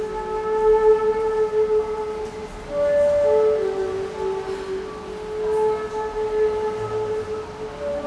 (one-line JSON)
{"title": "Rijeka, ChakraMan, PassageUnderStreet", "description": "Street Player between trips", "latitude": "45.33", "longitude": "14.44", "altitude": "9", "timezone": "Europe/Berlin"}